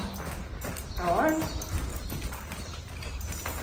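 A horse's hooves beating on the soft sand footing of an indoor riding arena as a chestnut mare trots, a muffled, steady clip-clop.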